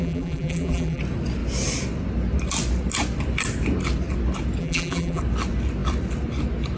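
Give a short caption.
Close-up eating sounds: a person chewing a mouthful of rice and vegetables.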